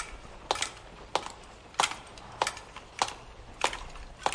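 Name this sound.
footsteps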